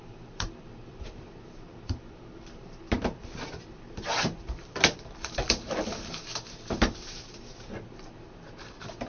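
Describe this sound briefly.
Trading-card boxes and packs handled by hand, with scattered light knocks and clicks as boxes are picked up and set down.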